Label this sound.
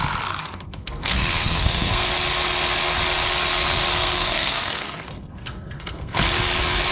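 air ratchet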